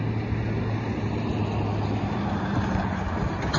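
Road traffic: a pickup truck towing a trailer and a car drive over the railroad tracks, with a steady engine hum and two sharp knocks near the end.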